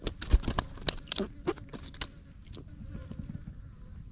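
Freshly caught golden walking catfish (cá trê vàng) flopping on a concrete path: a quick run of wet slaps and knocks in the first two seconds or so, then fainter scuffling. Crickets buzz steadily behind.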